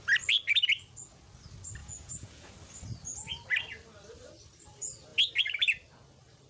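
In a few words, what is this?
bulbul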